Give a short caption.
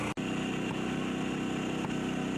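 Small engine of a hand-held rescue power tool running steadily.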